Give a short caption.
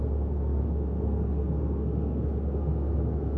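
Steady cabin noise of a CRJ700 airliner in cruise: an even rush of airflow and jet engines.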